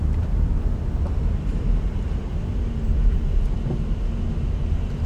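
Steady low rumble of a car on the move, heard from inside the cabin: engine and road noise, with a faint steady hum coming in a little past halfway.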